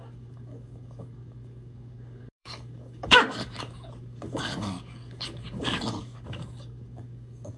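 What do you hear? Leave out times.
Small dog barking up at a cat: a few short barks.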